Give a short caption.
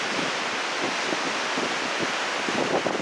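Steady rushing of a whitewater river far below, mixed with wind blowing across the microphone.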